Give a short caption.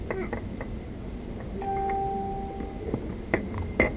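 A small brush scrubbing cleaner over a graphics card's circuit board, with scattered small clicks and ticks.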